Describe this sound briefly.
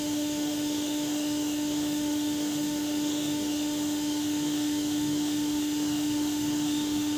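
Belt-driven impact pulverizer (hammer mill) running steadily while grinding turmeric: a constant hum with one strong steady tone over a rushing hiss of air through the mill and cyclone.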